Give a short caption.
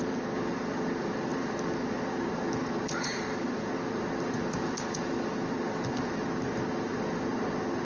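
Computer keyboard keys clicking as text is typed, in scattered single taps and short runs, over a steady droning hum.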